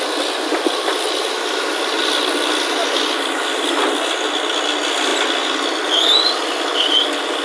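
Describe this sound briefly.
Truck-mounted borewell drilling rig at work: it runs steadily while compressed air blows muddy water and cuttings out of the borehole around the drill pipe.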